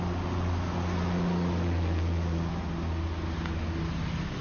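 A motor vehicle's engine running close by: a steady low hum that eases off a little after about three seconds.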